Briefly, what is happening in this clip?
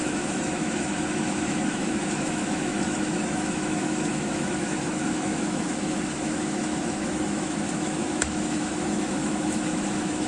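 Chicken wing and potato curry simmering in a frying pan on the hob, a steady bubbling hiss under an even low machine hum.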